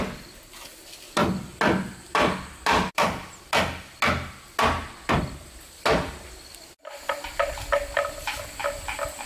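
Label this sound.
hammer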